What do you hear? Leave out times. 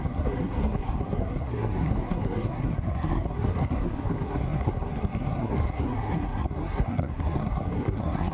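Motorcycle riding at road speed: a steady rush of wind across the microphone over the engine's running hum.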